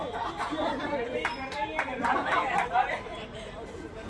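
A group of people chattering and talking over one another, with a few short sharp knocks in the middle.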